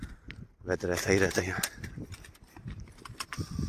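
A man speaking briefly about a second in, with footsteps on a path and light clicks around it.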